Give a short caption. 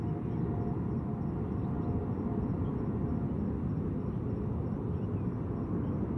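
Boeing 777 jet engines at takeoff power, heard from far off as a steady, even rumble while the airliner lifts off and climbs.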